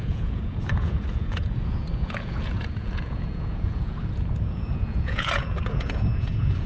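Wind buffeting the microphone on a kayak as a steady low rumble, with scattered small ticks and one louder brief rush of noise about five seconds in.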